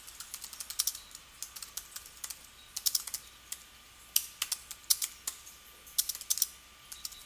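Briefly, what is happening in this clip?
Typing on a computer keyboard: irregular runs of keystroke clicks with short pauses between words.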